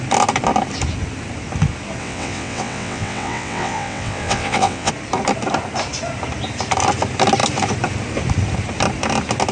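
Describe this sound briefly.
Plastic air-con vent louver of a Mitsubishi Lancer dashboard creaking and clicking in scattered bursts as a thumb pushes on the slats, working a clip and pins into place to link the vanes.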